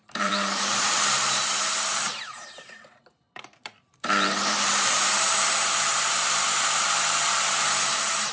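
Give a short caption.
Makita sliding compound miter saw running and cutting through small wooden blocks, cut after cut with short breaks between.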